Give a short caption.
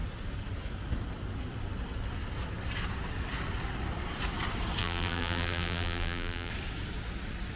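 Rainy city street ambience, with a steady low rumble and the hiss of wet pavement.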